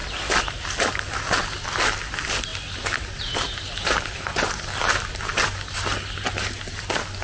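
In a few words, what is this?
footsteps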